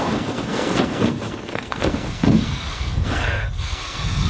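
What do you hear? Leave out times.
A man blowing by mouth into the valve of a Therm-a-Rest Marpad sleeping pad to inflate it.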